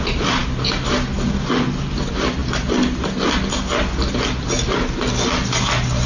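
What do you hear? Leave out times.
Close-up crunching and chewing of frost-covered ice chunks.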